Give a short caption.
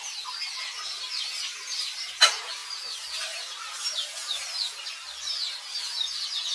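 Chorus of many small birds chirping: short, high, downward chirps overlapping without pause.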